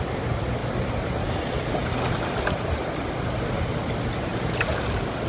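Water lapping and washing against shoreline rocks, with a few brief splashes, one about one and a half seconds in and a louder one near the end, as a striped bass thrashes at the surface in the shallows.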